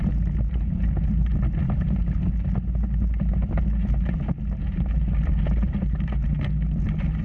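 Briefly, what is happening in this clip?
Weight-shift microlight trike's engine and pusher propeller running steadily as the trike rolls along on the ground, with a low rumble of wind on the microphone.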